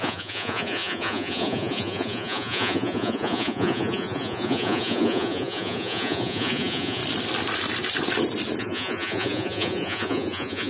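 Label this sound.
water stream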